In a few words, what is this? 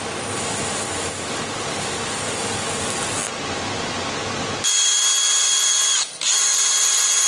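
welder; drill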